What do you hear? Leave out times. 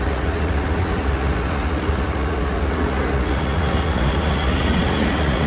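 Propane forklift engine running steadily with a low hum.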